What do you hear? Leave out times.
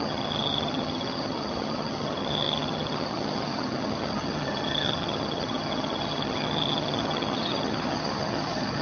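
Outdoor wildlife ambience: a steady high insect drone.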